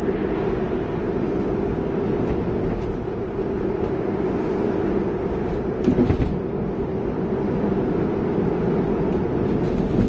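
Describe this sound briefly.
Steady tyre and road noise inside the cabin of a Tesla electric car driving slowly on residential streets, with no engine sound.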